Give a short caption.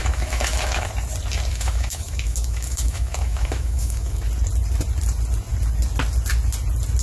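Campfire crackling with scattered sharp clicks, and a frying pan clattering and scraping as food is tipped from it onto a plastic plate.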